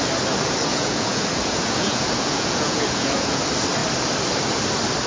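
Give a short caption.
A noisy, rushing river, taken to be the Merced, runs as a steady, even hiss.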